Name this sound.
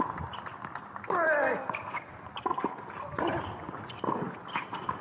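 tennis ball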